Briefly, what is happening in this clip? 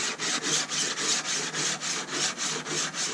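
Steel scissor blade drawn back and forth on a diamond sharpening plate.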